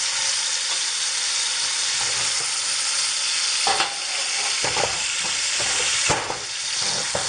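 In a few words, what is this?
frying steak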